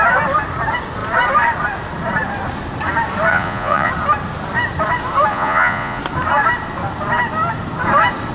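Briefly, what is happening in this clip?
A large flock of geese flying overhead, honking in many overlapping calls.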